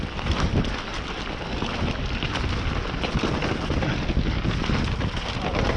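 Mountain bike riding down a rough trail: tyres hissing and crackling over gravel and rock, with frequent sharp knocks and rattles from the bike.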